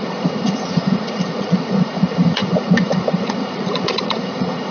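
Small clicks and taps of plastic printer-cartridge parts and a metal roller being handled and set down on a work bench, the sharpest click about two and a half seconds in and a few lighter ones later.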